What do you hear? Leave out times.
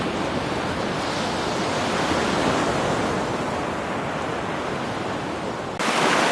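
Steady rushing of water, like surf, slowly swelling and fading.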